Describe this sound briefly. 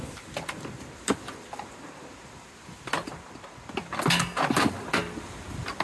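Scattered clicks, knocks and scrapes of the plastic parts of a DeWalt DXV38S wet and dry vac being handled, with the vacuum switched off.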